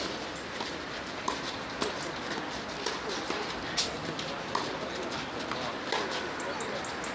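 Tennis rally on a clay court: a string of sharp hits as the ball is struck by the rackets and bounces, about one every second, the loudest coming late.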